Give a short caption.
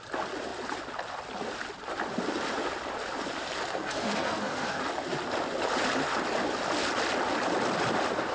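People wading through a shallow, muddy stream.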